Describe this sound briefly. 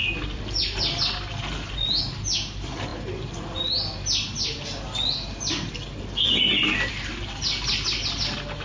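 Bird calling over and over.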